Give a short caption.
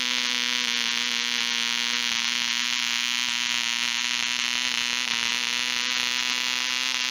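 Half-size replica ED Bee Mk 1 0.47 cc two-stroke model diesel engine running flat out with a steady high buzz.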